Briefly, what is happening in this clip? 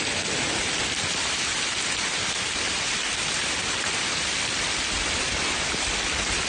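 Steady rain falling on leaves and foliage, an even hiss.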